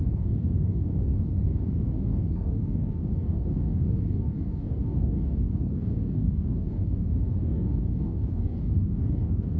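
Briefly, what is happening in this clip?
Cabin noise inside an Airbus A320-232 on approach with flaps down: a steady low rumble of airflow and its IAE V2500 engines, with a few faint steady whines on top.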